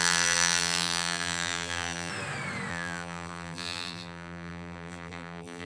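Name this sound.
angle grinder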